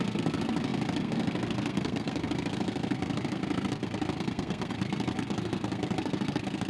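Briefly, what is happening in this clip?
Junior dragster's single-cylinder engine running at a loud, steady idle.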